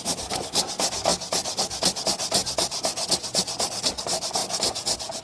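Vegetables grated by hand on a perforated stainless-steel grater: first auyama (Caribbean pumpkin), then a white-fleshed vegetable. The flesh rasps against the metal holes in quick, even strokes, about four or five a second, with a brief break about five seconds in.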